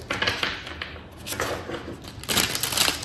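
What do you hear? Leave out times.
Tarot cards being shuffled by hand: a few short, irregular papery rustles.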